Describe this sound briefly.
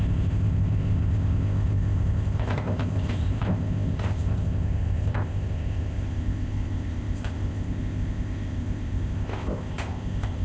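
2012 Hitachi ZX48U-3 mini excavator's diesel engine running steadily while the boom and arm are worked hydraulically, with a dozen or so short knocks scattered through.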